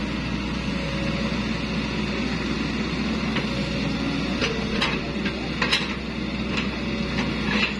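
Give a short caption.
Hitachi crawler excavator's engine running steadily as it digs, with irregular sharp clanks and knocks from the bucket and boom linkage working the soil.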